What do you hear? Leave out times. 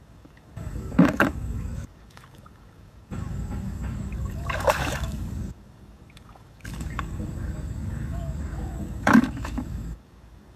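Bare feet sloshing and splashing in shallow muddy water, in short stretches that start and stop abruptly. A few sharp knocks cut through it, snails being dropped into a plastic bucket.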